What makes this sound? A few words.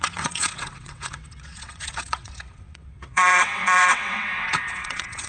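fire alarm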